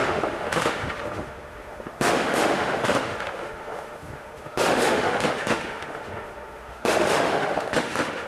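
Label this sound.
firework battery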